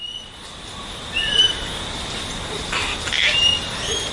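Birds calling outdoors: several short, high chirps and one harsher, noisier call about three seconds in, over a low steady rumble. The sound fades in at the start.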